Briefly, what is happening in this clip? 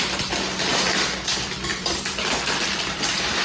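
Plastic bag of rice crinkling and crackling as it is torn open and handled, in an irregular run of short crackles.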